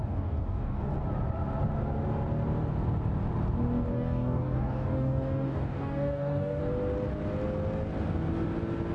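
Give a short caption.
Porsche 997 Carrera S's 3.8-litre flat-six heard from inside the cabin under hard driving.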